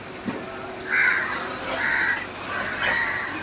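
A bird calling three times in harsh, rasping calls about a second apart, the first the loudest.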